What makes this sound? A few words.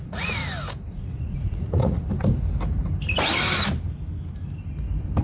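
cordless drill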